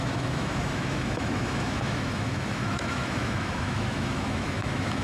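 Steady low outdoor rumble, like distant traffic, with a few faint sharp clicks scattered through it.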